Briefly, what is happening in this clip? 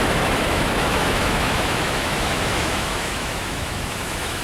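Ocean surf washing up on a sandy beach.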